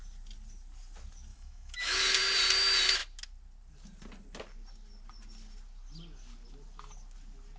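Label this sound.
grease gun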